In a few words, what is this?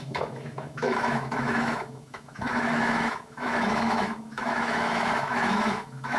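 sewing machine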